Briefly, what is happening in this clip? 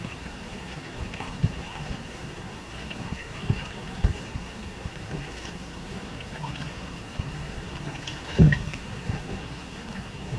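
Sea kayak paddle strokes on calm water: the blades dipping and dripping and water trickling along the hull.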